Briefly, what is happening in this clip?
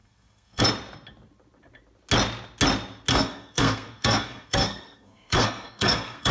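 Hammer blows on a 19 mm impact socket, driving a new wheel bearing into the hub of a Razor MX650 wheel, each blow ringing metallically.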